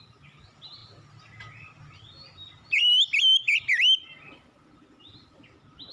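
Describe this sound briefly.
Oriental magpie-robin (kacer) singing.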